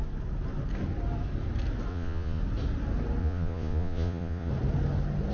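City street ambience: a steady low rumble of road traffic, with light ticks scattered through and a passing vehicle's engine hum coming up near the end.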